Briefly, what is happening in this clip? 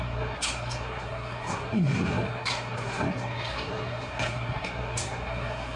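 Close-up chewing of king crab meat, with wet lip-smacking clicks.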